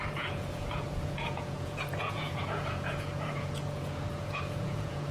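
Labrador Retriever puppy panting in short, irregular breaths while mouthing at a hand, over a steady low hum.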